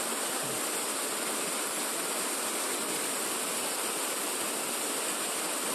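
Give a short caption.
Steady rush of river water running over rapids.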